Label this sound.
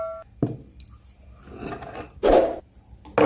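sewing machine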